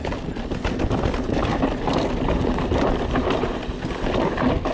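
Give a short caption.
Mountain bike rattling over a rocky trail descent: a fast, irregular run of knocks and clatters from the tyres and frame striking rocks, over a steady rush of riding noise.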